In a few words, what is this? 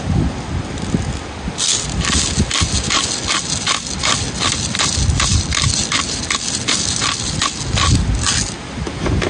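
pepper grinder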